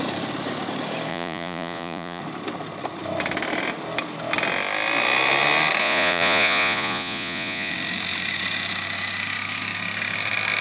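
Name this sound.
go-kart engine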